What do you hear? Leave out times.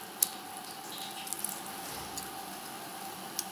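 Egg omelette frying in oil in a wok: a steady sizzle, with scattered sharp clicks and scrapes as a metal fork works at the omelette's edge against the pan.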